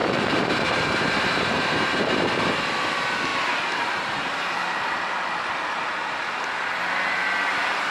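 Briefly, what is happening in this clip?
Land Rover 4x4 driving slowly over a grass off-road course, heard from inside the cabin: a steady engine and driving noise.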